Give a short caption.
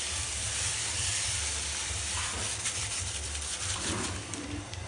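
Steady hiss and low rumble of a burner heating a large pot of water for boiling corn.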